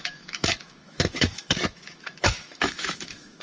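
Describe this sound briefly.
Snow being scraped and brushed off a fallen log with a short-handled tool and by hand: an uneven run of swishes and scrapes with a few sharper knocks on the wood.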